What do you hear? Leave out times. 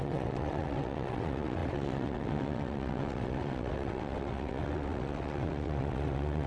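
Semi-truck engine running under way, its low drone stepping up and down in pitch several times as the revs change.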